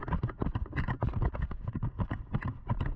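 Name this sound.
footsteps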